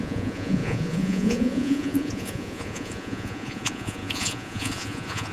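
Low steady rumble of a car's cabin, with a short rising hum about half a second in and a few faint clicks later.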